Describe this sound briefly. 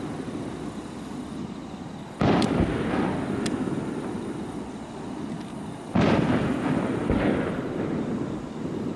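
Fireworks shells bursting one after another.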